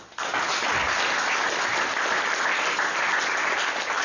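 Audience applauding: a burst of many people clapping that starts all at once and holds steady.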